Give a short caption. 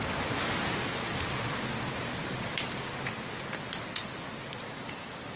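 Steady hiss of wind on the microphone, fading a little.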